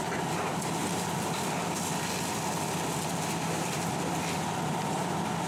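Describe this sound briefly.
Fire engine running steadily at the kerb to drive its water pump, a constant drone with a steady whine, under the hiss of a hose stream spraying onto burning rubbish and raising steam.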